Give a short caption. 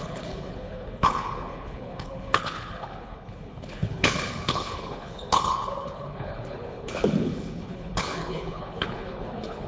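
Pickleball play: sharp pops of paddles striking the hollow plastic ball and the ball bouncing on a hard gym floor, coming at irregular intervals throughout, echoing in a large gymnasium, over background chatter.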